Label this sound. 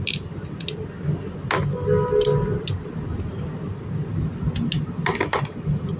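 peeling flakes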